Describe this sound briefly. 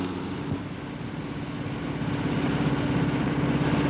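Wind blowing over snow.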